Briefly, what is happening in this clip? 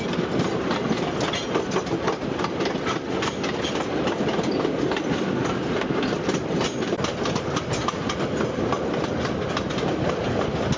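Heritage steam train running along the line, heard from a carriage: a steady rumble of wheels on the rails with a constant stream of sharp clicks and clatter from the track.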